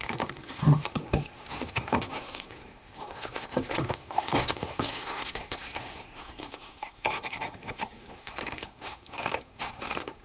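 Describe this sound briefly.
Scissors cutting through a cardboard box: a series of sharp, irregular snips and crunches, coming in clusters with short pauses between.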